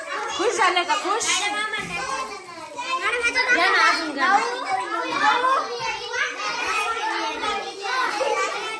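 A group of children chattering and calling out over one another, a continuous jumble of young voices with no single speaker standing out.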